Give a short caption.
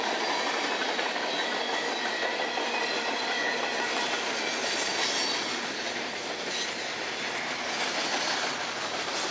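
Long freight train of hopper cars, flatcars and boxcars rolling past close by.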